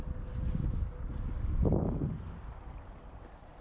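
Wind buffeting the microphone, a low rumble that swells about two seconds in and eases off toward the end.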